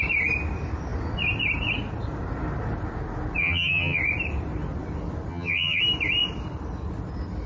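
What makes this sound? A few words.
bird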